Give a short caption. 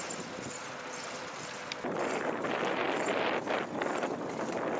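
Wind rushing over the microphone of a camera riding on a moving bicycle, with tyre and road noise.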